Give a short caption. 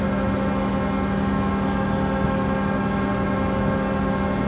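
Machinery of a docked car ferry and its loading ramp droning steadily, with several steady humming tones over a constant rumble.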